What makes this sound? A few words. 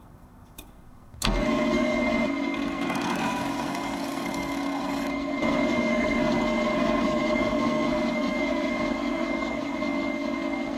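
metalworking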